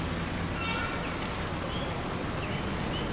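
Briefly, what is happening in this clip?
Coquí frogs calling at night.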